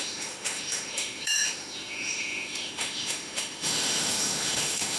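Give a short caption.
Scattered light clinks and taps of kitchen utensils against dishes and pans, irregular, with a few sharper knocks standing out.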